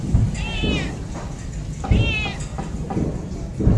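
Domestic cat meowing twice, about a second and a half apart; each meow is short and high, rising then falling in pitch.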